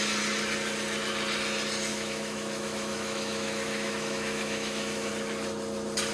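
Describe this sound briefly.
A kitchen knife being ground on a motor-driven rotating whetstone.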